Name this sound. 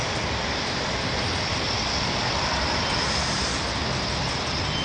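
traffic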